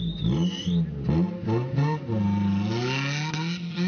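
Off-road race car's engine revving hard on a dirt track, its pitch climbing and dropping several times as it accelerates.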